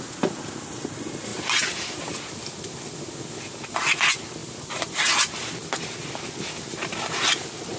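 A knife cutting raw potatoes by hand, the chunks dropping into a stainless steel camp pot. A handful of short, sharp cuts and clicks come at uneven intervals over low, steady background noise.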